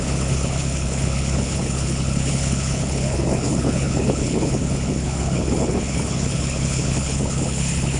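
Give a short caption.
Outrigger boat's engine running steadily at cruising speed, a constant low drone, with water rushing and splashing along the hull and bamboo outriggers.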